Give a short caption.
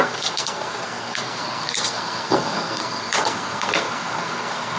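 Ratcheting PVC pipe cutter clicking as it is worked onto half-inch PVC pipe, with light knocks of the plastic pipe on a glass tabletop.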